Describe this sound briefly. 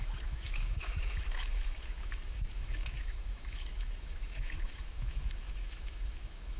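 Wind rumbling on the microphone, with water lapping against the jetty rocks and scattered small clicks and rustles from the angler's handling.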